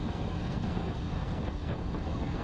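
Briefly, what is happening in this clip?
Small motorcycle engine running steadily while riding over a gravel track, with wind rumbling on the microphone.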